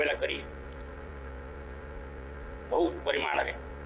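Steady electrical mains hum, a low buzz with several even tones, running under a man's speech through podium microphones; he speaks right at the start and again about three seconds in, with only the hum between.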